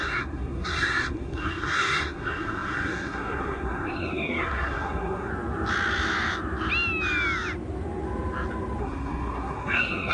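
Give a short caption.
Birds calling: many short, harsh calls one after another.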